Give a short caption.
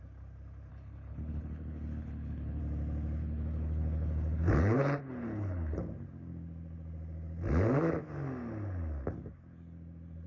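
BMW M240i's B58 3.0-litre turbocharged inline-six.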